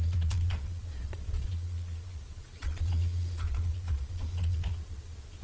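Typing on a computer keyboard: irregular keystroke clicks coming in small clusters, over a steady low hum.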